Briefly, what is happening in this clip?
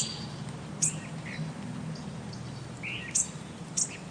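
Birds chirping in a looped recording.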